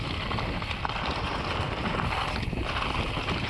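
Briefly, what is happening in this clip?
Wind buffeting the microphone of a mountain bike rider's camera on a fast trail descent, over the rattle of tyres and bike on rough ground.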